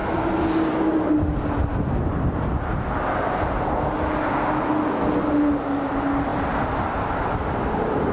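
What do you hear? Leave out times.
Steady road traffic noise from lorries and cars passing on a dual carriageway.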